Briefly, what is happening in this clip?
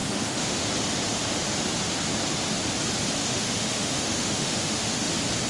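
Waterfall and rushing river water: a loud, steady rush of noise with no pauses.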